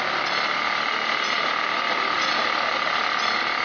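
Level-crossing warning signal ringing steadily, a continuous two-tone ring with a faint stroke about once a second, over street noise.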